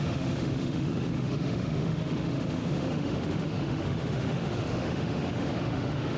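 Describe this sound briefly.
A group of enduro motorcycles riding past at low speed, many engines running together in a steady, continuous rumble.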